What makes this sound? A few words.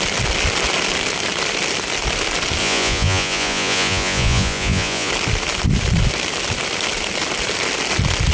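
rain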